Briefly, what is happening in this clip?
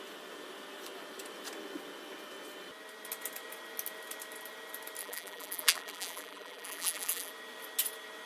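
A steady mechanical hum with a few faint tones.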